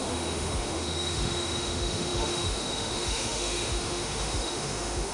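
Electric pressure washer running, its water jet spraying onto plastic cab trim panels: a steady hiss over a constant motor hum and high whine, cutting off abruptly near the end.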